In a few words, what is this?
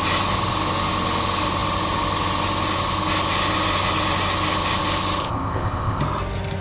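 airbrush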